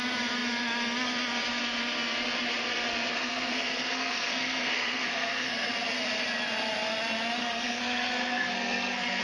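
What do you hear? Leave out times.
Several radio-controlled racing boats running at speed, their small engines making a steady buzz whose pitch wavers up and down as they work around the course.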